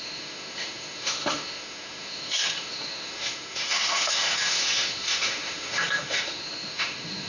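Hot charcoal briquettes set onto the lid of a cast-iron Dutch oven with metal tongs. A sharp clank comes about two and a half seconds in, then a stretch of coals rattling and clinking onto the metal lid, then scattered clicks of the tongs and coals.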